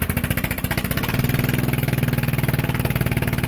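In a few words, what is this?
engine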